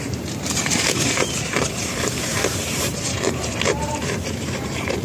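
Goat biting and tearing green leaves off a stem and chewing them: a faint, irregular run of crisp rustling and crunching clicks.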